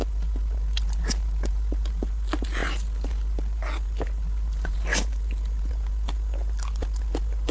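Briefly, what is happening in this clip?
Eating a soft cream cake with a spoon: scattered wet mouth clicks, chewing and spoon scrapes, over a constant low hum.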